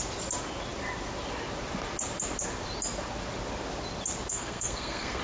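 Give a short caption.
Small birds chirping.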